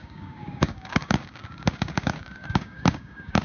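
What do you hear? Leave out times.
Fireworks display.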